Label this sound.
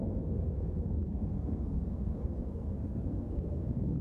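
jet airliner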